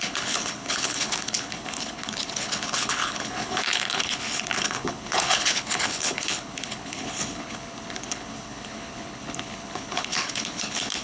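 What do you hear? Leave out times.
A sheet of paper being folded and creased by hand into a paper airplane: crinkling and rustling in irregular bursts with sharp crackles as the folds are pressed flat.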